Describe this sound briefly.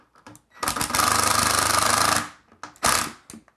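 Cordless power driver driving door-hinge screws tight into the jamb.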